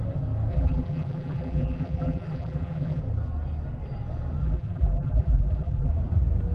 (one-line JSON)
{"title": "molo Audace, Trieste, Italy - weekend ambience, competing electroacoustics", "date": "2013-09-08 01:00:00", "description": "weekend ambience at Molo Audace, Trieste. two soundsystems, Tango and Techno, competing.\n(SD702, AT BP4025)", "latitude": "45.65", "longitude": "13.77", "altitude": "14", "timezone": "Europe/Rome"}